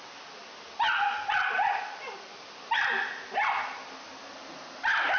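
Rough collie puppy barking at a running vacuum cleaner: about seven sharp barks in clusters of two or three, starting about half a second in, over the vacuum's steady hiss.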